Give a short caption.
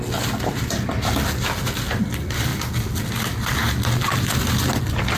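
Bubble wrap crinkling as it is handled and cut open with scissors: a scatter of short, sharp crackles and clicks.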